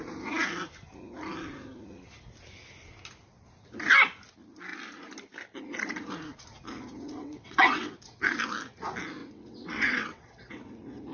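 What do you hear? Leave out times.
Cane Corso dogs growling and barking in short, irregular outbursts as a mother pins a young puppy to the ground by its head to discipline it.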